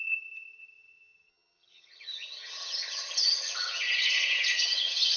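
A single high bell-like ding that rings out and fades over about a second and a half. After a short silence, high, busy chirping starts about one and a half seconds in and carries on.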